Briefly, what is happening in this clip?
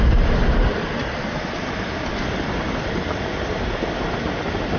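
Steady vehicle noise heard from inside a truck's cab.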